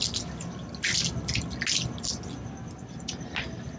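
Water from a plastic jug dripping and splashing onto a concrete patio, heard as a handful of short, separate splats.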